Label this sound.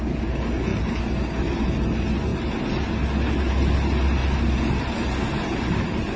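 floodwater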